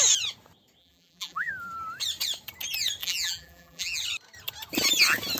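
Rose-ringed parakeets calling: the loud end of a rising call, then after a short pause a whistled note that rises and falls, followed by a run of quick, falling chirps and squawks and a harsher, noisier burst about four and a half seconds in.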